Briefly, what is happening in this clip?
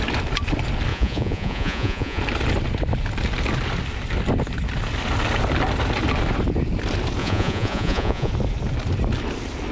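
Wind buffeting the microphone of a mountain biker's point-of-view camera on a fast downhill ride, over the steady noise of tyres rolling on a dirt and gravel trail and the bike rattling over bumps.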